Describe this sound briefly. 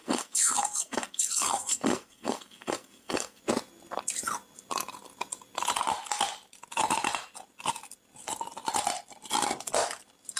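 Hard clear ice being bitten and chewed.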